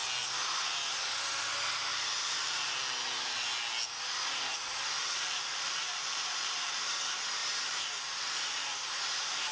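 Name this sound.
angle grinder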